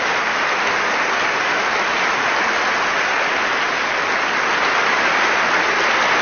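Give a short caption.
A large audience applauding, a long steady ovation of many hands clapping.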